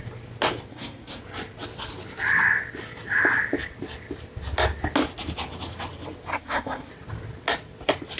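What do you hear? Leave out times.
Felt-tip sketch pen rubbing and scratching on paper as a drawing is coloured in, in runs of quick back-and-forth strokes, with scattered sharp clicks and taps.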